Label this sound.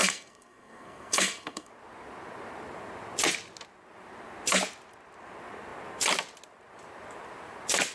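air rifle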